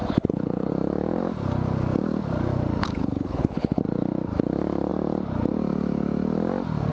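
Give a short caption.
2010 Yamaha WR250R's single-cylinder four-stroke engine running on a trail ride, its pitch rising and falling again and again as the throttle is opened and closed. Scattered clicks and knocks from the bike over the rough ground.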